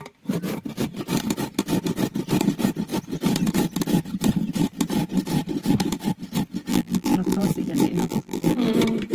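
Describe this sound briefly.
Ash gourd being grated on a flat metal hand grater over an aluminium pot.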